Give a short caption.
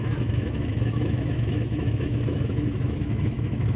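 Fox-body Ford Mustang drag car idling loudly for most of the time.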